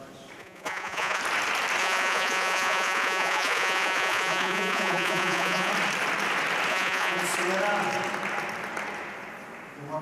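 Audience applauding: the clapping starts suddenly about a second in, holds steady, and fades away over the last two seconds.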